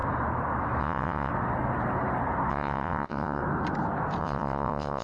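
Steady rush of distant city traffic. A few light footsteps crunch on gravel in the second half.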